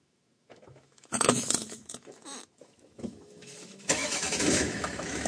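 Car tyre rolling onto a small metal camping gas cartridge to crush it: a sudden loud noise about a second in, then a louder sustained noise from about four seconds in as the tyre bears down on the canister.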